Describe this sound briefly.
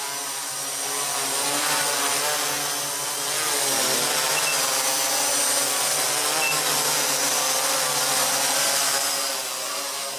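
Quadcopter's electric motors and propellers buzzing, the pitch wavering up and down as the throttle changes.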